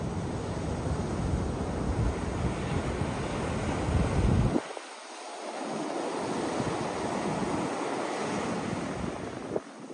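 Heavy storm surf breaking and washing up the beach, churned up by a hurricane offshore, with wind buffeting the microphone. The sound cuts off suddenly about four and a half seconds in and resumes a moment later, lighter in the low rumble.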